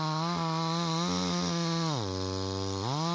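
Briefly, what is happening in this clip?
Gasoline two-stroke chainsaw running at full throttle while cutting through a thick log, sawdust flying.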